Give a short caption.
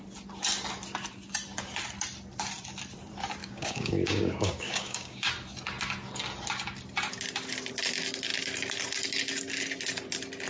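Light, irregular clicks and ticks of a flat steel rewind spring and a plastic recoil-starter pulley being handled as the spring is worked into the pulley of a lawnmower pull-cord assembly.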